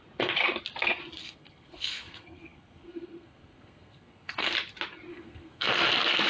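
Short clicks and rustles of bead packets being handled, then, from about six seconds in, a plastic bag of glass beads crinkling as it is picked up and handled.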